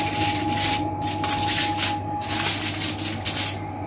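Aluminium foil crinkling and crackling in irregular bursts as hands fold it and press it down around the rim of a baking tray.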